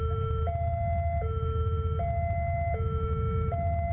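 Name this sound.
crossing siren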